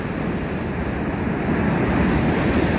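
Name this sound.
wind and surf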